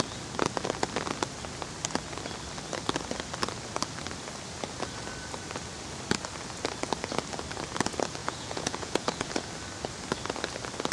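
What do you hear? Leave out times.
Steady rainfall, with many sharp, close drops ticking among the patter.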